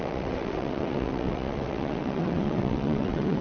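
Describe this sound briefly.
Steady wash of ocean surf breaking on the beach, with wind noise on the microphone.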